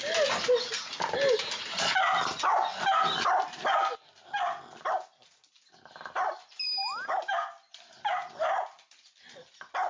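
Cavalier King Charles spaniels barking repeatedly, in a dense run for the first few seconds and then in sparser single barks. A brief high-pitched call sounds about seven seconds in.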